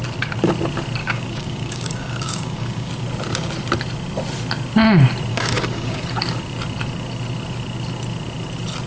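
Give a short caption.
Close-up eating sounds of someone chewing crinkle-cut fries, with scattered small clicks and crunches.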